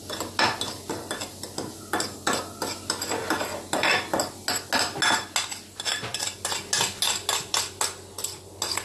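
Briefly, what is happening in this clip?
A spoon clinks and taps repeatedly against a small glass bowl while stirring.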